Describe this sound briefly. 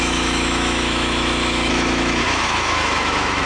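Petrol engine of a Frontier OS27 portable bandsaw mill running steadily while the blade cuts through a log.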